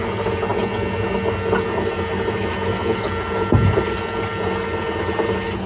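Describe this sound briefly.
Small electric water pump running steadily with a hum, while tap water runs into a sink.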